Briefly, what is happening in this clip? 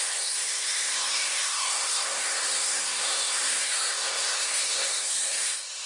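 Corded angle grinder with a thin cut-off wheel switched on and cutting through sheet steel, a steady high whine whose pitch wavers as the wheel loads up in the cut.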